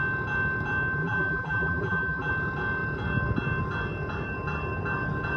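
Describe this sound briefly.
Railroad crossing bell ringing in rapid, even strikes, over a low rumble.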